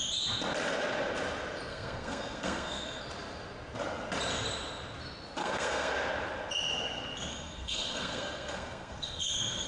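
Racketball rally: the ball smacking off rackets and the court walls every second or two, each hit echoing in the enclosed court, with short sharp squeaks of shoes on the court floor between shots.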